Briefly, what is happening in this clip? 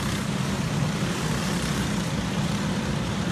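A pack of racing karts circulating together at pace speed, their small engines blending into one steady drone.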